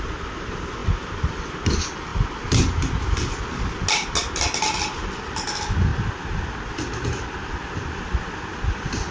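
Scattered light clicks and knocks of hard plastic, some sharp and some dull, as a toddler handles plastic play rings and a plastic basket, over a steady background hum.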